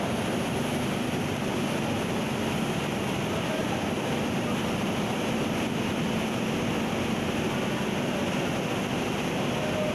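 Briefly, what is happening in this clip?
MMC Truck Loader 8P-Mini belt conveyor running, with its motor and gearbox drive making a steady mechanical noise.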